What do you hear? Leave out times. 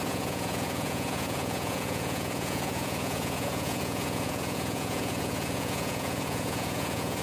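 Bandsaw mill running steadily with a constant engine-like hum.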